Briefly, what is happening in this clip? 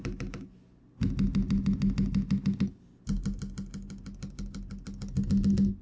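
Rapid runs of keystrokes on stabilized long keys of a custom mechanical keyboard, with TX stabilizers lubed with Krytox 205g0 and wires greased with dielectric grease, under Strawberry Milk Lite linear switches.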